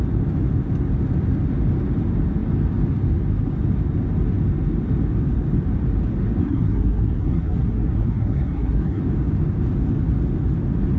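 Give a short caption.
Boeing 737-800 heard from inside the passenger cabin at takeoff and initial climb: the CFM56 jet engines at high thrust and the airflow make a steady, loud, low rumble that holds even throughout.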